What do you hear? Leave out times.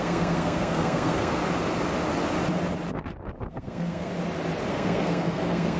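Steady city street noise with a low, constant hum and wind rushing on the microphone.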